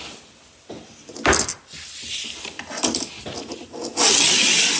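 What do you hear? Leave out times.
Scattered taps, clicks and rustles of small plastic toys being handled on a tabletop.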